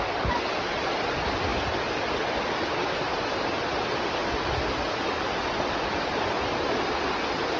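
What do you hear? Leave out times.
Fast mountain river rushing over rocks in white-water rapids: a steady, unbroken rush of water.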